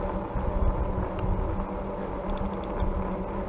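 Rad Power Bikes RadRover fat-tyre e-bike riding over asphalt: wind buffeting the microphone and tyre rumble, with a steady low hum from the rear hub motor.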